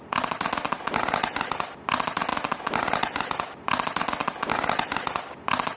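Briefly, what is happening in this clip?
Aerial fireworks going off.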